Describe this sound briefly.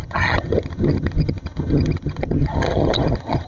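Muffled, irregular rumbling with scattered knocks and scrapes from a jacket-mounted camera being jostled and rubbed against fabric.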